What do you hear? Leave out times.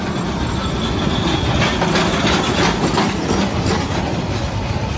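Heritage streetcar running past close by on street rails: a low rumble that grows louder as it approaches.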